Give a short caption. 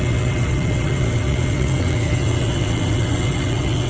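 Large aquarium's equipment running.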